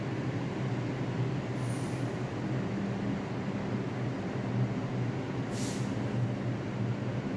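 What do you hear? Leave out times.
New York City subway 2 train standing in the station with its doors open, giving off a steady, even hum.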